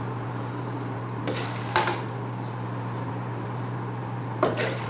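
Empty drinking glasses knocking and being set down on a stone countertop. There is one clink with a short ring about two seconds in, then two more close together near the end, over a steady low hum.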